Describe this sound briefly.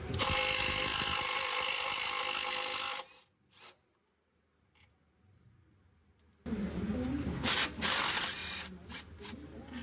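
Cordless DeWalt power tool running bolts out under the truck.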